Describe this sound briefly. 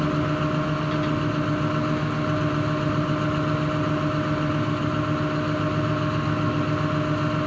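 Caterpillar 330F excavator's diesel engine idling steadily, the machine standing still with no digging or swinging, a constant hum under the engine note.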